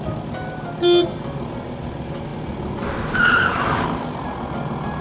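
Truck engine running steadily, with two short horn toots about a second and a half apart, then a brief hissing whoosh lasting about a second, a little past halfway.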